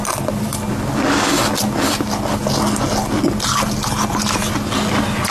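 Mouth crunching and chewing a spoonful of freezer frost in sharp, irregular crackles, with a metal spoon scraping frost off the freezer's walls near the end. A steady low hum runs underneath.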